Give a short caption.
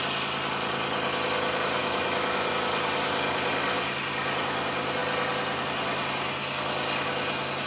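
Scroll saw running steadily, its reciprocating blade cutting the side profile through a thick wooden block held in a clamping jig, for a 3D compound cut.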